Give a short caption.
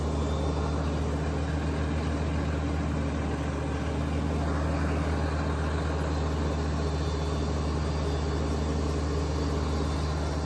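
Kubota BX2380 tractor's three-cylinder diesel engine running steadily at working speed, driving the front-mounted BX2816 snowblower as it throws snow.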